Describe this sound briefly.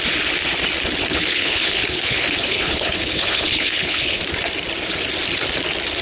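Bicycle tyres rolling at speed over a crushed-stone rail-trail surface.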